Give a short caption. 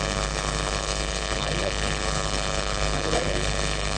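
Steady electrical hum and buzz with many overtones, held at one pitch throughout: interference that the uploader puts down to the inverter powering the room's lights.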